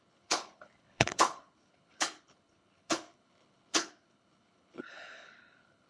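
A series of about seven sharp clicks, roughly one a second, followed near the end by a short breathy rustle.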